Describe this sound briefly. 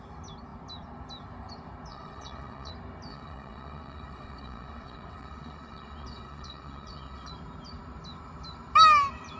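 Small birds chirping in short repeated calls over steady outdoor background noise.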